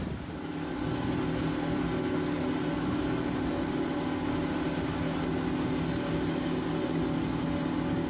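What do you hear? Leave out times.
Boat on the water at speed.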